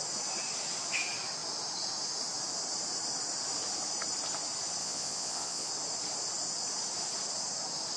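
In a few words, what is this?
insects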